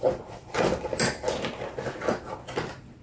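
Hands handling the cardboard insert of a GoPro camera box: scattered rustles and light taps of card and small plastic parts, loudest about half a second in, then quiet for the last second.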